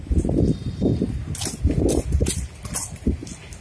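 Quad roller skate wheels rumbling over rough concrete, with a few sharp scuffs and clicks scattered through it.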